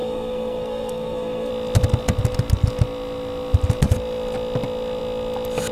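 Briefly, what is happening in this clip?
Computer keyboard typing in short bursts of keystrokes, with a few sharper, louder clicks, over a steady electrical hum.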